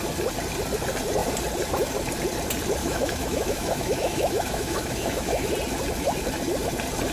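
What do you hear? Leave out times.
Pot of chicken broth boiling, a dense steady bubbling and popping that cuts in suddenly.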